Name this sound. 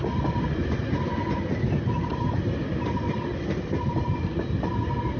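passenger train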